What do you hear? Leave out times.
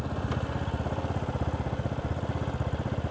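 Sport ATV engine running steadily as the quad rides across sand.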